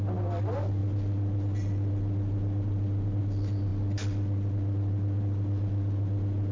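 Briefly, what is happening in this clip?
Loud, steady low electrical hum of a TIG welding setup while a Hastelloy pipe is welded at about 93 amps, with a few faint ticks.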